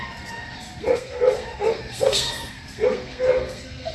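A dog whining: a string of short, pitched whines at roughly two or three a second, starting about a second in.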